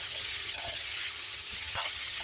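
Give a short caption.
Rice being stir-fried with minced pork, chilli and egg in a metal pan: a steady sizzle, with the metal ladle scraping and clacking against the pan at irregular moments.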